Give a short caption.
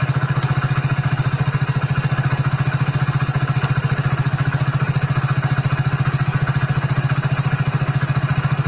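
Hero Splendor BS6 motorcycle's single-cylinder engine idling steadily with the bike on its centre stand, turning the rear wheel through the drive chain.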